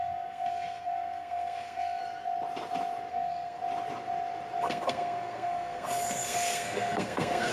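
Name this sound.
train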